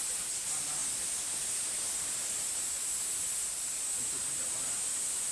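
Handheld steam cleaner wand jetting hot steam with a loud, steady hiss, held close along a bed frame to kill bedbugs with heat.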